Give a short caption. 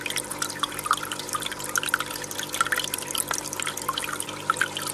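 Water trickling and dripping in a busy patter of small splashes, over a faint steady hum.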